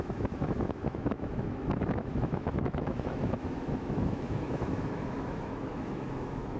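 Truck engine and road noise heard from on board, with wind buffeting the microphone and a run of rattling knocks through the first half.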